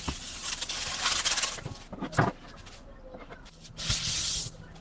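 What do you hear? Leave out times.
Korean radish being julienned on a mandoline slicer.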